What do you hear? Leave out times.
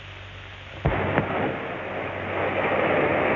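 A vehicle running.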